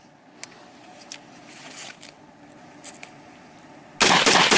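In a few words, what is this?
rifle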